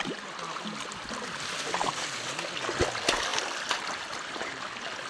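Shallow stream running over stones, with scattered splashes and a few sharp knocks as stones are shifted in the water.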